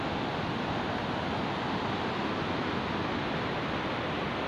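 Swollen, muddy mountain river in monsoon flood rushing over boulders: a steady, unbroken rush of white water.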